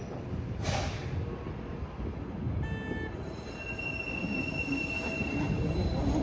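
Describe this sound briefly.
PATH train rolling slowly through curved yard tracks and switches: a low rumble of the wheels on the rails, with thin, high wheel squeals.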